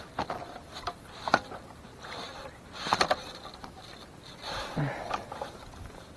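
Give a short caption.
Fly line being stripped in by hand.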